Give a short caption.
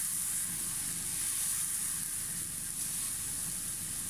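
Hot water poured into a wok of frying tilapia hisses and sizzles loudly against the hot oil.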